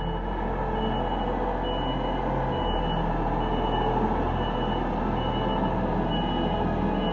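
Telehandler reversing alarm beeping in a steady series of short high beeps, about one every 0.7 seconds, over the machine's steadily running engine as it backs up.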